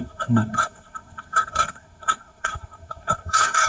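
A small hydrogen cylinder being unscrewed from its filling valve: a run of small clicks from the turning threads, then near the end a sharp double pop as the cylinder comes free and the trapped hydrogen pressure escapes.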